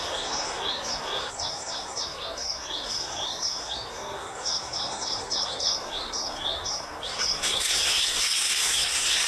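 Small birds chirping, many short high notes overlapping in quick succession. About seven seconds in, a louder hissing rustle starts and runs on over the calls.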